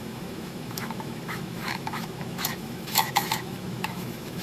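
Fingernail scraping and picking along the seams of a plastic optical mouse to dig out dirt: faint, irregular small scratches and clicks, thickest in the second half, over a steady low hum.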